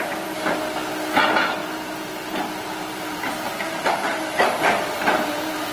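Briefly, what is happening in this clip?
Komatsu PC160LC hydraulic excavator working: the diesel engine and hydraulics run with a steady hum and whine, while the bucket scrapes and pushes soil, giving irregular crunching and knocking throughout.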